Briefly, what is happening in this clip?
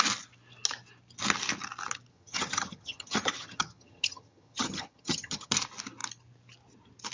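Close-up chewing of frozen grapes coated in jello powder.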